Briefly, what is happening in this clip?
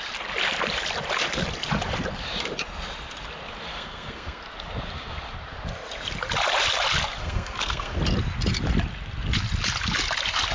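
Wind buffeting the microphone beside running river water.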